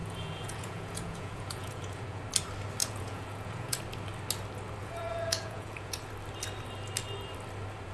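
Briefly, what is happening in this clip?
Close-up eating sounds: chewing, and wet squishing as rice mixed with curry is worked by hand, with scattered sharp clicks. A steady low hum sits underneath.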